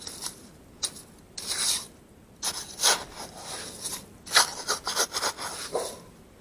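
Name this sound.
hand rake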